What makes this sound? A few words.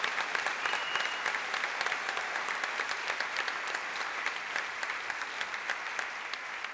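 audience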